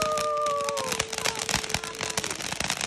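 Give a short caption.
Ground fountain firework spraying sparks, crackling densely and continuously.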